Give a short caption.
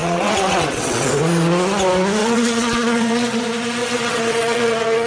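Hyundai i20 Coupe WRC rally car's turbocharged four-cylinder engine at full effort as the car comes past. The revs dip and waver through the corner.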